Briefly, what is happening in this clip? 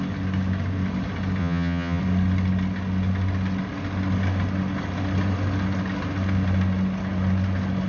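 Kubota DC-70Plus combine harvester running steadily while cutting rice: an even, low diesel engine drone with a regular pulse, over the broad rush of its cutting and threshing machinery.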